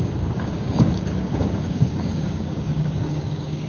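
Car driving, heard from inside the cabin: a steady low drone of engine and road noise, with two brief knocks about one and two seconds in.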